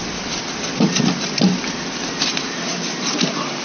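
Three sharp knocks on a fish-cleaning table as a snakehead fillet and knives are handled: two close together about a second in, each with a low thud, and a lighter one near the end.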